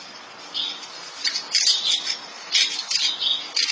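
Squirrel crunching food from a bowl: a run of sharp, irregular crunches and clicks, starting about one and a half seconds in.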